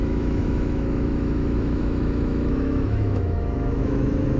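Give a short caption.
Yamaha Ténéré 700's parallel-twin engine running steadily while under way, over a constant rush of noise.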